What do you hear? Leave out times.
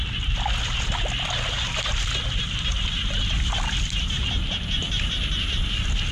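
Muddy floodwater trickling and splashing as hands work in the shallow water and handle a mesh net. Behind it, a steady high-pitched trilling of night insects runs throughout.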